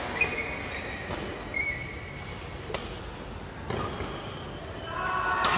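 Badminton doubles rally in a large hall: about six sharp racket strikes on the shuttlecock at irregular intervals of half a second to two seconds, with short high squeaks of court shoes between them. A fuller, louder sound swells near the end.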